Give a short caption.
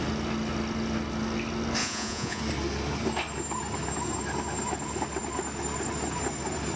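2006 Komatsu PC160LC-7KA excavator's turbo diesel engine running steadily.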